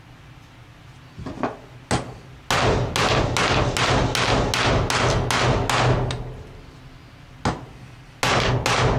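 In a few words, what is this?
hammer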